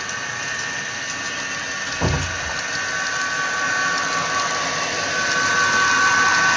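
Recorded diesel engine sound of a Class 67 locomotive (an EMD two-stroke V12) played from the DCC sound decoder's small speaker in an N gauge model as it approaches, with the model's running noise, steady and growing louder toward the end. A single low thump a little over one and a half seconds in.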